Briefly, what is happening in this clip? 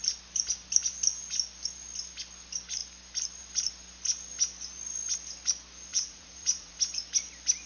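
A steady high-pitched insect trill, cricket- or cicada-like, runs throughout.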